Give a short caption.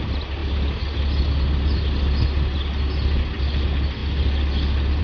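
A steady low outdoor rumble with no gusting, with faint high chirps scattered through it.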